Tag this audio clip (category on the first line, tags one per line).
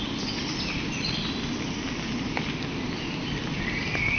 Soundscapes > Nature
phenological-recording
nature
modified-soundscape
sound-installation
soundscape
raspberry-pi
Dendrophone
alice-holt-forest
natural-soundscape
data-to-sound
artistic-intervention
field-recording
weather-data